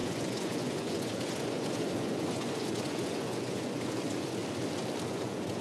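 Steady wind blowing, an even rushing noise, with faint scattered clicks and crackles throughout.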